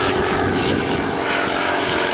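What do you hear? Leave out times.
Single-engine propeller plane, a high-wing Cessna, droning steadily past overhead.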